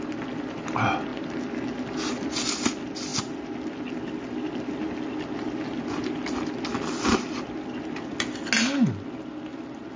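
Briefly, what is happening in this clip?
A pot of kimchi and bean-sprout ramen boiling steadily.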